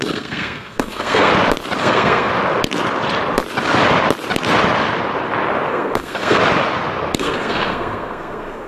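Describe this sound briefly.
A 25-shot, 30 mm consumer firework battery (Piromax PXB2309 cake) firing in sequence.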